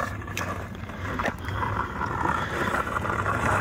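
Skateboard wheels rolling on rough asphalt, a steady rolling hiss that slowly grows louder, with a faint click about one and a half seconds in.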